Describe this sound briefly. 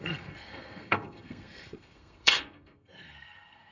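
Hand tools knocking and clanking against a rusted truck-bed bolt and the frame underneath the truck: about five sharp knocks.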